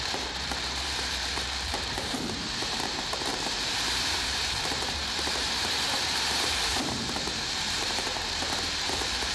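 Fireworks display: a dense, continuous crackling of bursting shells and sparks with no clear single bangs, over a steady low rumble.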